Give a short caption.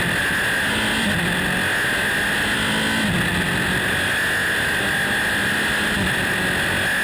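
Dallara-Volkswagen Formula 3 car's 2-litre four-cylinder engine heard onboard, held flat out at high revs.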